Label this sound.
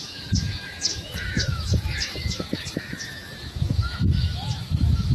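bird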